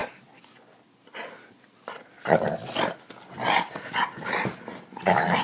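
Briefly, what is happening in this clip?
Akita-husky puppy growling in play while chewing on a hand: a string of short growls and grumbles.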